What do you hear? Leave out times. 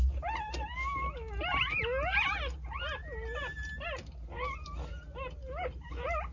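Newborn Jindo puppies, three days old, squeaking and whimpering over one another.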